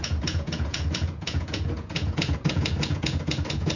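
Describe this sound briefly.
Manual typewriter being typed on.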